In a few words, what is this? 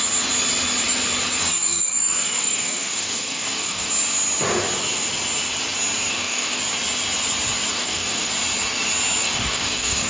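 factory machinery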